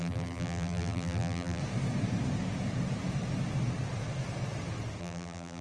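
Rapids of the Potomac River rushing steadily, swelling in the middle and easing a little near the end.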